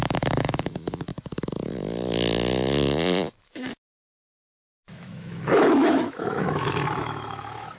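Big cat growling, a rough pulsing growl for about four seconds. After a short silent gap comes a loud roar that then fades away.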